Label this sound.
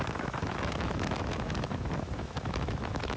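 dune buggy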